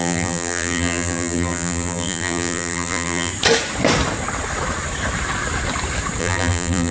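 Compound bow shot: a loud sharp snap as the string is released, then a second, quieter crack about half a second later as the arrow strikes.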